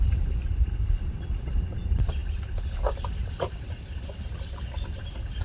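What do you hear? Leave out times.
A metal spoon stirring in a clay cooking pot.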